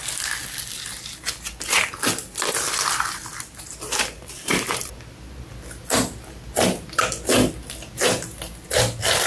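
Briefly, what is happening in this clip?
Large mass of homemade slime being kneaded, stretched and poked by hand: irregular sticky clicks and pops.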